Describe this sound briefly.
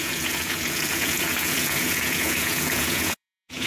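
Fish head and fish pieces frying in hot oil in a wok.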